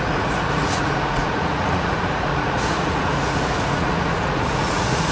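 A vehicle engine running steadily, with a few faint clicks near the start.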